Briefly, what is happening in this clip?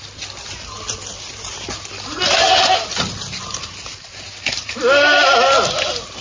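Goats bleating repeatedly, about six separate calls, with a few sharp clicks in between.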